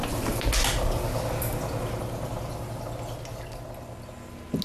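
A sharp double knock about a second in, then faint light taps and clicks, as a cat's paws and claws move over tile flooring and onto a carpeted cat tower.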